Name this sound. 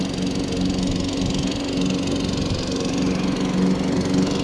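lawn mower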